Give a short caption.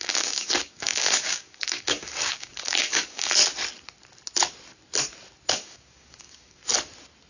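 Thick, fluffy slime being squeezed, poked and folded by hand, giving rapid sticky pops and crackles as trapped air bursts. The pops come in clusters.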